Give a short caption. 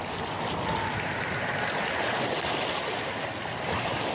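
Small waves lapping and washing against a rocky shoreline, a steady rushing noise that swells gently, with some wind noise on the microphone.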